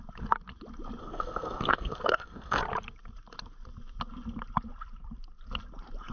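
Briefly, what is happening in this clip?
Water sloshing and gurgling against a camera held at a boat's waterline, with many small splashes and clicks.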